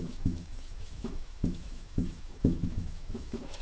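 Dry-erase marker writing on a whiteboard: a quick run of short strokes and taps as words are written out.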